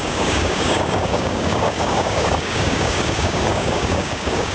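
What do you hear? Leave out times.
Heavy storm surf: big ocean waves breaking in a continuous wash, with wind rumbling on the microphone.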